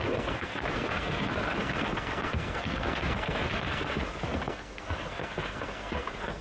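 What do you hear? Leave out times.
Scattered gunfire: many sharp shots and cracks throughout.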